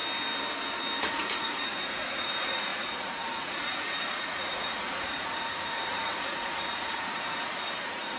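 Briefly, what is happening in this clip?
Cordless stick vacuum with a brushless motor running steadily: an airy rush with a high whine.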